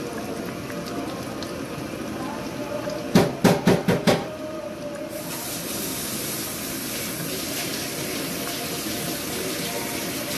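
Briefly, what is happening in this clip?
Fish cakes frying in oil in a pan.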